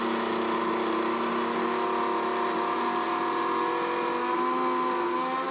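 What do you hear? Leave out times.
Vidiem mixer grinder running at speed, its motor and blades grinding sliced apple and banana in the steel jar with a steady whine.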